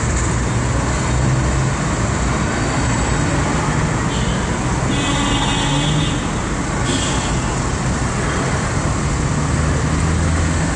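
Steady city street traffic: a continuous wash of engine rumble and road noise. A faint high tone rises above it for about a second roughly halfway through, and a short sharp sound follows soon after.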